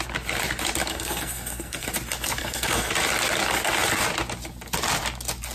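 Paper and plastic packaging rustling and crinkling as a paper gift bag is opened and the plastic packet inside is handled: a rapid, uneven run of crackles and clicks, busiest in the middle.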